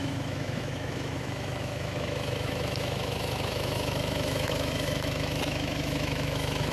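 Skoda Superb's 2.0 TDI four-cylinder diesel engine idling steadily, with a few faint clicks over it.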